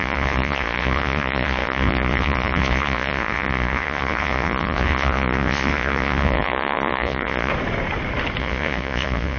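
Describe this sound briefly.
Wind buffeting the camera microphone over the rattle of a mountain bike on rough, rooty trail.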